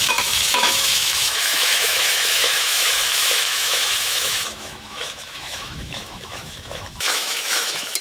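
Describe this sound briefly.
Grated tomato sizzling as it hits hot oil and spice paste in a metal wok.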